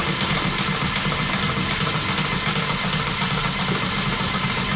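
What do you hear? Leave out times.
Small electric motor spinning a rotor in a water-filled tank at about 535 RPM: a steady motor hum under the hiss and churn of swirling, spraying water.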